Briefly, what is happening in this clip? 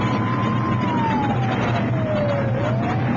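Emergency-vehicle siren: a two-tone hi-lo alternation.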